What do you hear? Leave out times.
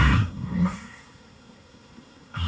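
A man snoring loudly in his sleep.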